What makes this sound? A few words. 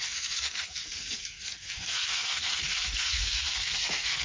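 sprayer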